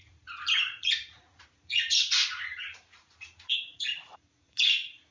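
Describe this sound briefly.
Budgerigars chattering, warbling and squawking in quick short calls: breeding-season courtship chatter.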